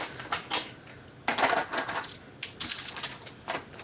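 Lipstick tubes and eyeshadow compacts clicking and clattering as they are handled: a string of irregular sharp clicks, with a denser clatter about one and a half seconds in.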